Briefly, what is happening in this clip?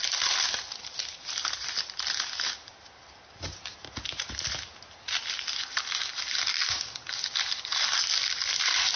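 Foil wrappers of 2015/16 Clear Vision basketball card packs crinkling and tearing as they are ripped open and handled, in repeated rustling spells with short pauses between.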